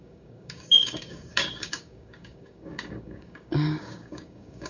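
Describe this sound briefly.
Scattered light clicks and knocks of kitchen things being handled while carrots are readied for a juicer.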